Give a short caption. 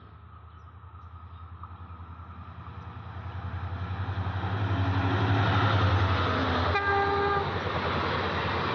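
Kochuveli Superfast Express train running through the station at speed on the near track: the locomotive's hum builds as it approaches.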